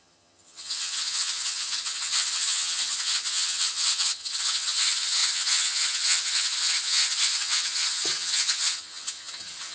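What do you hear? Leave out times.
Cooked rice sizzling and crackling on the hot oiled plates of a Moz DR800N waffle-and-nurungji maker as it crisps into nurungji.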